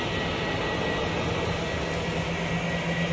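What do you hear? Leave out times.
Jet engines of a taxiing Boeing 737 airliner running at low taxi power: a steady rush with a constant high whine and a low hum.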